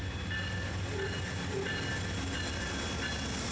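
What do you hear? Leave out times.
Amtrak GE Genesis diesel locomotives and passenger cars passing close by, with a steady low engine rumble and rail noise.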